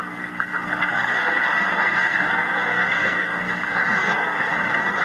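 Steady rushing noise that starts suddenly, with a faint low hum underneath.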